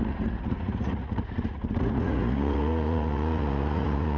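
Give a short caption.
Four-wheeler (ATV) engine running while riding a snow trail.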